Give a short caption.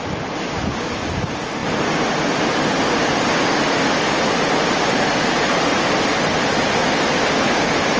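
Steady rush of ocean surf with wind on the microphone.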